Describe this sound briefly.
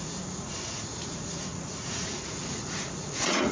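Steady hiss of the pizza oven's gas flame.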